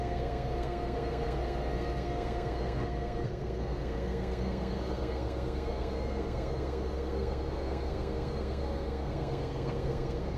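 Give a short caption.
Pratt & Whitney PT6 turboprop of a Cessna 208B Caravan running steadily at taxi power, heard inside the cockpit as a constant whine over a low rumble.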